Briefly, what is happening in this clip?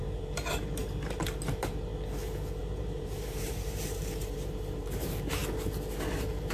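Bread and its wrapping being handled and eaten close to the microphone.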